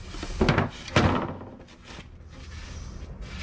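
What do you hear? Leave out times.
Wooden boards knocking and clattering as they are set onto plastic-and-metal sawhorses and a pine panel is laid over them: a series of separate sharp knocks.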